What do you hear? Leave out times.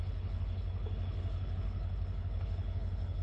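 Passenger train running, a dense rumble from the wheels and track.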